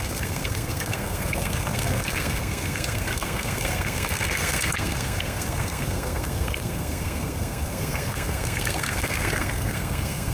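Shallow seawater lapping and trickling at a rocky shoreline, over a steady low rumble, with faint scattered ticks.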